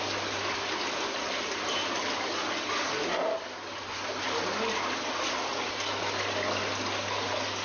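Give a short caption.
Water running steadily into an aquarium from a hose at the surface, over a low steady pump hum.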